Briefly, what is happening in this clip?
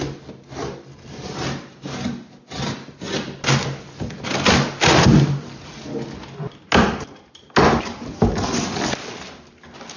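Cardboard box and plastic wrapping being handled while grill parts are unpacked.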